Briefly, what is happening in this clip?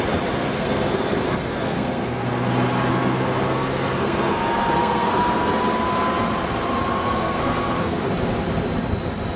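Honda Gold Wing motorcycle at riding speed: wind rushing over the microphone with the engine running underneath.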